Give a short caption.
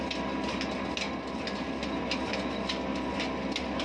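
Old diesel engine running steadily, driving a flour mill through flat belts and pulleys on a line shaft, with a rapid, continuous clatter from the belts and machinery.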